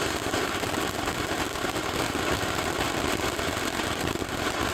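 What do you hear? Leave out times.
Svea 'San Francisco' multi-effect firework fountain burning: a steady, hissing spray of sparks, with scattered sharp crackles and pops from small bursting stars throughout.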